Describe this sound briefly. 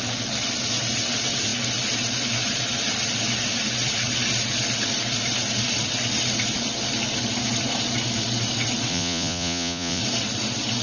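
Pieces of fish deep-frying in a pot of hot oil: a steady sizzle.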